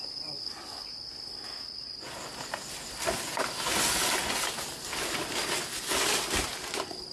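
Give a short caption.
An insect's steady high-pitched drone.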